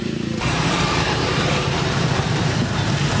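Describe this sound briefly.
Street traffic with motor scooters passing.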